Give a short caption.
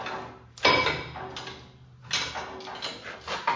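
Irregular metal clanking and knocking as hand tools and parts strike a truck's steel frame and rear axle.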